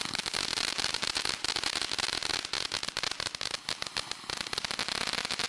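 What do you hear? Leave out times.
Black Cat Neon Dragon firework fountain spraying sparks: a steady hiss thick with rapid crackling.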